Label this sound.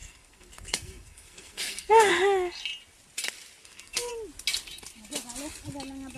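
voices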